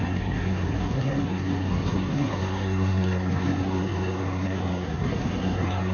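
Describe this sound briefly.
Engine of a Skag ride-on mower running at a steady speed while cutting grass, a constant low drone.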